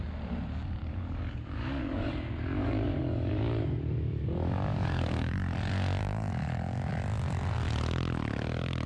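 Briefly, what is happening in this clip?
Off-road engine revving up and down with the throttle while being ridden over a dirt track, over a constant low rumble.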